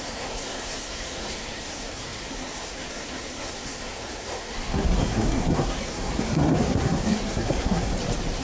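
Steady rain falling, joined about five seconds in by a low, rolling rumble of thunder that swells twice.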